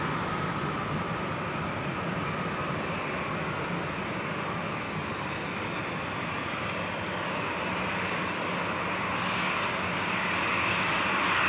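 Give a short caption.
Boeing 737 jet engines running at idle as the airliners taxi to the runway.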